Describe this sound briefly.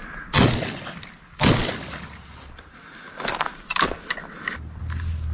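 Three shotgun shots.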